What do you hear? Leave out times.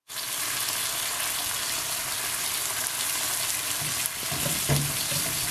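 Sliced onion, carrot and red bell pepper sizzling in oil in a nonstick wok, being softened and stirred with a silicone spatula.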